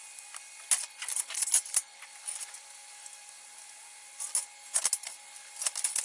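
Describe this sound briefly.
Tool work on stainless-steel sign letters: irregular scraping and rubbing.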